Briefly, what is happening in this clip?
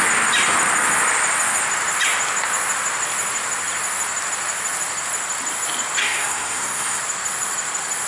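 Steady, high-pitched trilling of crickets.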